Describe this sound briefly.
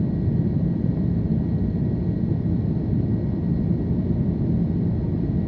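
Airbus A330-300's General Electric turbofan engines and airflow heard from inside the cabin in the climb after takeoff: a steady low hum with faint high whining tones, unchanging throughout.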